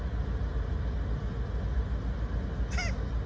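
Steady road and engine noise heard from inside a car cabin, with a deep rumble. A short high-pitched cry sounds about two and a half seconds in.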